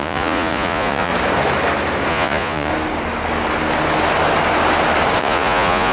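Steady rush of sea surf washing over a rocky reef shore.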